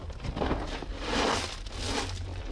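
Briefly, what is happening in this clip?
Gravel being scraped and spread by hand, mixed with the crinkling of an emptied plastic gravel bag, in uneven rustling bursts.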